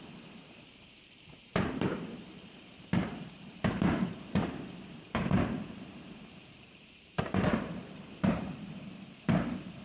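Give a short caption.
Festival fireworks bursting overhead.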